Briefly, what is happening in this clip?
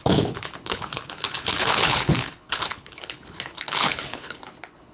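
Clear plastic bags crinkling and tearing as PLA filament spools are unwrapped. It comes as a run of sharp crackles.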